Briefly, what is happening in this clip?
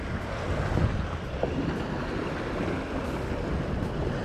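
Sea waves and surf washing steadily, with wind buffeting the microphone.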